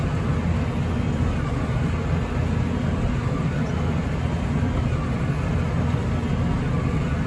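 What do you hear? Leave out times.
Tractor engine running steadily under load, heard from inside the cab while it drives a straw baler.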